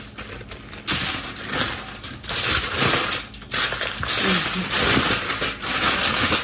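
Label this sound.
wrapping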